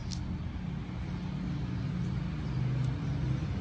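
A steady low mechanical hum in the background, with two faint sharp clicks, one near the start and one about three seconds in.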